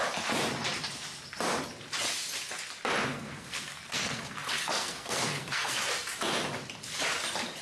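Hammer blows against a cement and brick wall, roughly one a second, each followed by broken masonry crumbling and clattering down.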